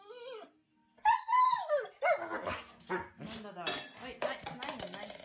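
Bernese mountain dog 'talking': a rising and falling whine about a second long, then a loud yowling call with falling pitch, followed by a string of shorter whines and barks. It is vocal protest at being kept inside while its people are out walking.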